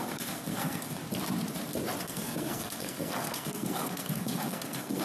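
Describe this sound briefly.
Hoofbeats of a horse trotting on the soft sand footing of an indoor arena, coming as faint, irregular thuds.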